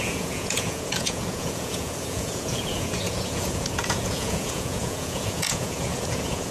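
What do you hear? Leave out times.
Pocket knife cutting at the small side growths on a bamboo pole's joints: scattered sharp clicks and cracks of blade on hard bamboo.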